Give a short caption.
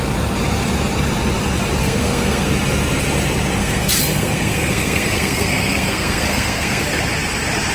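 Heavy diesel engine of earthmoving machinery running steadily under load.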